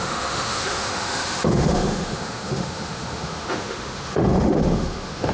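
Two heavy booms of explosions, one about a second in and a louder one about four seconds in, each dying away, over a steady rumbling background, with a smaller knock between them.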